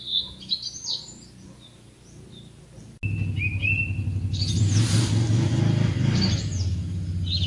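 Songbirds chirping and singing in short calls. About two and a half seconds in, a loud, low rumble starts suddenly beneath the birdsong and stays.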